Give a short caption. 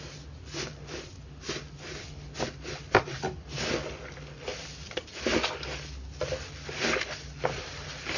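Crumbly 'tofu dreg' slime being pressed and kneaded by hand on a ceramic plate.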